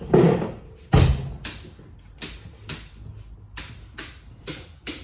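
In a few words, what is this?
sway bar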